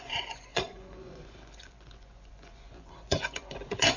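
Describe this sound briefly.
Metal fork and knife clinking and scraping against a plate while food is cut and eaten.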